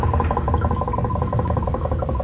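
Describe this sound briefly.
DOT-3 brake fluid draining from an inverted refill bottle into a brake master cylinder reservoir, a quiet, steady, rapid bubbling as air works up through the nozzle while the reservoir fills.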